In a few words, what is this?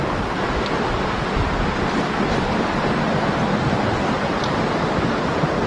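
waterfall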